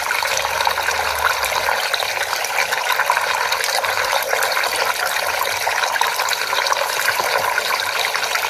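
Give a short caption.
Water swirling in a large whirlpool vortex and draining down the hole at its centre: a steady rushing and splashing water sound.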